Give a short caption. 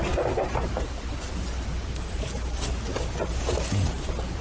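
A cardboard box being handled and unpacked: irregular scraping, rustling and light knocks of cardboard flaps and inserts, with plastic wrapping rustling as the packed parts are handled.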